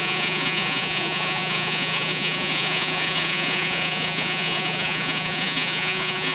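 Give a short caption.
Sawmill's large circular head saw and its machinery running with a steady hum.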